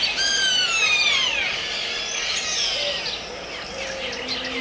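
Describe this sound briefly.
Several birds singing at once in a park chorus: a dense run of quick, high, falling whistled notes.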